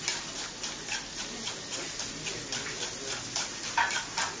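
Kitchen scissors snipping boiled lamb-head meat into a metal ladle, about three cuts a second, with a louder click about four seconds in.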